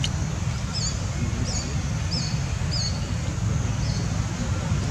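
A small bird repeating a short, high chirp that falls in pitch, about six times, over a steady low rumble, with a single sharp click near the start.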